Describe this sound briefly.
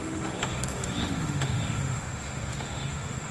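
Motorboat engine running steadily, its pitch sagging slightly early on, with a few light clicks.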